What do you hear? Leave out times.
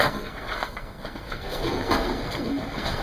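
Several domestic pigeons cooing in a wire-mesh loft, their low coos repeating and overlapping, with a couple of brief clicks.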